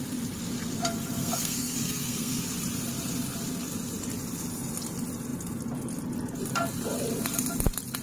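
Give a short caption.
Butter sizzling as it melts in a metal pancake ring in a hot frying pan, steady throughout.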